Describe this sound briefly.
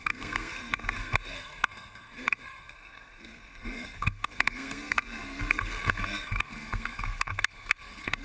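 KTM 250 EXC two-stroke enduro engine revving up and down under riding load, its pitch rising and falling with the throttle. Frequent knocks and rushing noise come from a helmet-mounted camera as the bike goes over rough ground.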